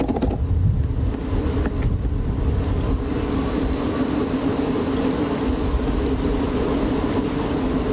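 Airbus A380's four jet engines at takeoff thrust during the takeoff roll: a loud, steady roar with a high whine held over it.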